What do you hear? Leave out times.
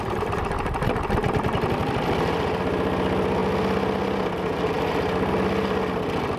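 A cordless drill spins up a walk-behind mower's single-cylinder engine.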